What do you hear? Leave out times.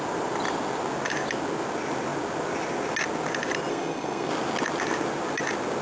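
Steady background hiss with scattered sharp clicks and snaps, a dozen or so at irregular intervals, a few of them in quick pairs.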